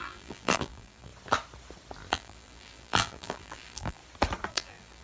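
Plastic clicks and snaps of a Blu-ray case as the disc is pressed off the centre hub and lifted out, about seven sharp clicks, the loudest about a second in and again near the middle.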